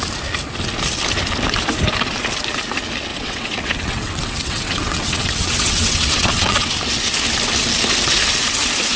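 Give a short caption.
Riding noise from a Giant Trance mountain bike: a steady rushing of wind on the microphone and tyre rumble, with a few knocks from the bike and trail.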